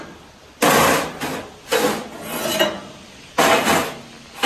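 Metal rods being pulled out of a barbecue grill and set down: a series of about five sharp scrapes and knocks, roughly a second apart, the loudest about a second in.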